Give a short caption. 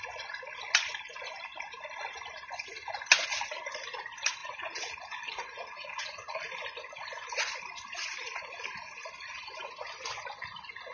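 Goats biting and tearing off grass.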